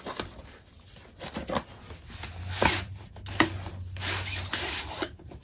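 A rolled, rubber-backed play mat being slid out of its cardboard box: the mat and cardboard rub and scrape, with a longer stretch of sliding about halfway through and light knocks and rustles of handling.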